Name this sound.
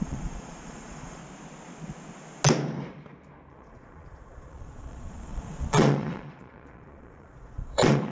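rifle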